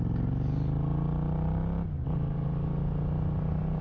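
Yamaha MT-07's parallel-twin engine pulling under acceleration, rising in pitch for about two seconds. It dips briefly and drops in pitch as it shifts up a gear, then pulls on steadily over a rush of wind.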